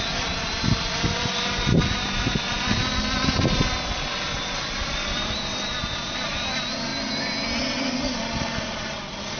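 Quadcopter's motors and propellers buzzing overhead, the pitch wavering slightly as it flies. Two loud low thumps stand out about two seconds and nearly four seconds in.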